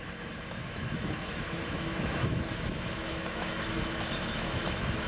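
An engine idling: a steady low rumble, with a steady hum joining about one and a half seconds in.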